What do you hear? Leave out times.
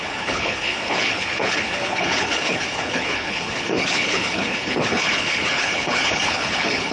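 Passenger train coach wheels rolling over the track, clattering with irregular sharp knocks over rail joints and pointwork, over a steady rumble of running noise.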